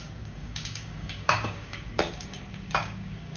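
A cooking utensil knocking and clinking against cookware, about eight sharp taps spread unevenly, as boiled mashed potato is scooped into a kadhai of frying masala.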